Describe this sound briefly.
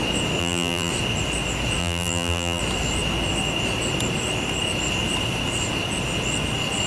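A night chorus of crickets and other insects.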